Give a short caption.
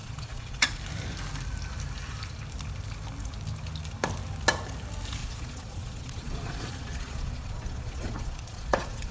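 Duck eggs sizzling steadily in hot oil in a steel wok, stirred with a metal spatula.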